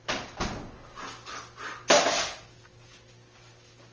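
Kitchen clatter of a foil-covered metal baking pan being pulled from an oven and set down on the stovetop: a few knocks and clinks, with the loudest bang about two seconds in.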